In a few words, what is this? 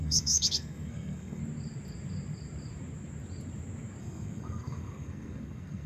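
songbird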